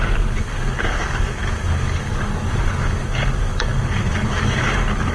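Snowboard sliding on packed snow: a hissing scrape that swells and fades as the board turns, over a low wind rumble on the camera microphone. A single sharp click comes about three and a half seconds in.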